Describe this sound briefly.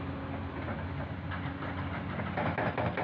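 Hidromek HMK 300 tracked excavator working in broken rock: its diesel engine runs under load with a rapid, even pulsing that comes and goes. In between there is a steadier engine hum.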